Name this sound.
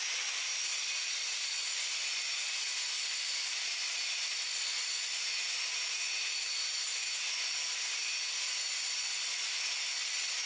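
angle grinder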